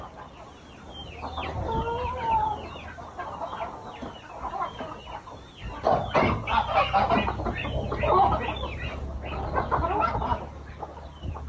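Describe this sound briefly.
A flock of farmyard chickens clucking faintly.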